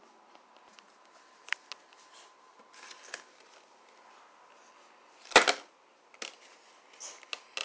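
Scattered light clicks and rustles of things being handled on a table, with one loud crackling rustle about five seconds in and a few more rustles near the end.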